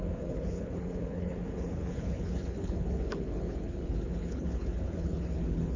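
A steady low rumble with a faint hum in it, over a thin, steady high-pitched drone.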